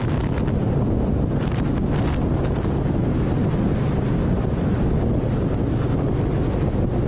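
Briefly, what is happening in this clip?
Heavy wind noise buffeting the microphone over the steady running of an Indian Scout Sixty's V-twin engine on the move.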